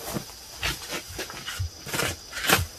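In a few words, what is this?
hoe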